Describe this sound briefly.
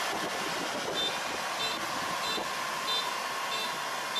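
Combine harvester running steadily.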